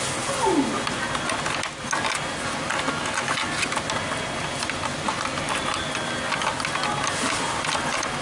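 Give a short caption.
Scattered small clicks, taps and rattles of plastic parts being handled and pressed together as a bottle filler's replacement nozzle and its tubing are fitted in place.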